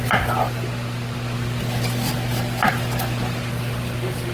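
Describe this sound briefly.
Kitchen knife slicing through a peeled sweet potato and striking a bamboo cutting board.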